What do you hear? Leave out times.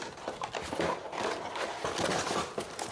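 Cardboard packing inserts rustling and scraping as they are shifted and pulled about inside a corrugated shipping box, in irregular bursts.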